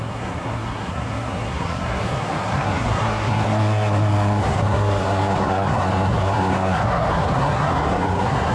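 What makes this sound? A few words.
vehicle engine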